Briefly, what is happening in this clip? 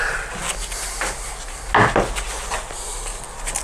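Handling sounds on a diesel engine's cylinder head: hands and gloves rubbing and shifting metal parts.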